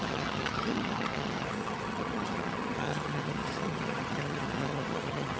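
City street traffic noise, with buses and cars going by and indistinct voices of people nearby talking.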